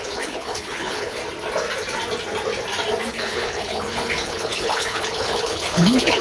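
Steady rushing noise in a small tiled room, with light handling clicks.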